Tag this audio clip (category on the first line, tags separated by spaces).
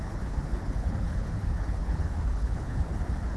Soundscapes > Nature
weather-data sound-installation natural-soundscape raspberry-pi phenological-recording artistic-intervention Dendrophone soundscape field-recording nature alice-holt-forest data-to-sound modified-soundscape